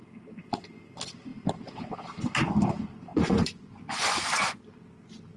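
A cardboard shoebox handled and moved by hand: light taps and clicks, a sharp thump about three and a half seconds in, then a brief rustling scrape.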